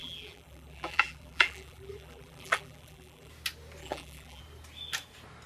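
A wooden sidewalk sign board being handled and folded: a series of sharp knocks and clicks, the loudest two about a second in. A few short high chirps and a steady low hum lie underneath.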